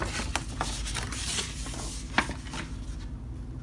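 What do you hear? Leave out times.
Pages of a paper Blu-ray booklet being turned and rustled by hand.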